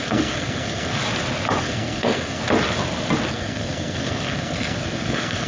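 Squid and vegetables in a spicy sauce sizzling in a hot skillet while a wooden spoon stirs them, with the potato starch mixture being worked into the sauce. The spoon knocks against the pan about six times at uneven intervals over a steady sizzle.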